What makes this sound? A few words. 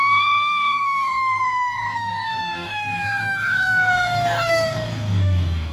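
fire truck siren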